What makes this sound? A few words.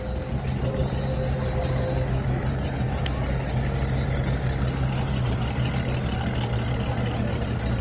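engine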